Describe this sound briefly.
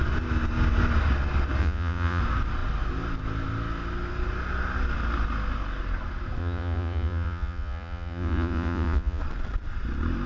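BMW R1200GS Adventure's air/oil-cooled boxer-twin engine running on the move, its pitch rising and falling repeatedly as it is revved up and eased off.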